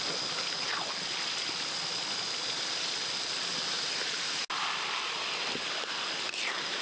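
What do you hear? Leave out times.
Whole fish frying in hot oil in a steel wok, a steady sizzle.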